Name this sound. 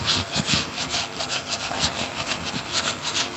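whiteboard eraser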